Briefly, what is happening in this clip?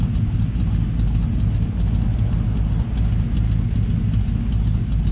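Built small-block Chevy 350 V8 in a 1985 Chevrolet C10 pickup idling steadily and loudly, its exhaust running through long-tube headers into Cherry Bomb glasspack mufflers dumped ahead of the rear.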